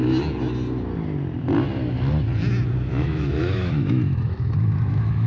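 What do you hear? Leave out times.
Motocross bike engines revving hard on a dirt track. The pitch climbs and drops again and again as the riders open the throttle and shift or back off through the corners, with more than one bike heard at once.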